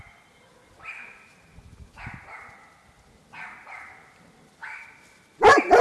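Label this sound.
dog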